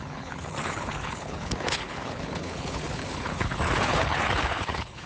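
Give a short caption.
An engine running under a heavy rush of wind noise.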